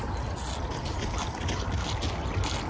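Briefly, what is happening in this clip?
Zwartbles ewes drinking from a puddle, with many soft clicks and slurps.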